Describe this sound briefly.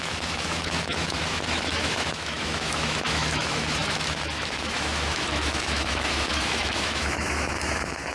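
Steady rain falling, a continuous hiss with many separate drops ticking close by.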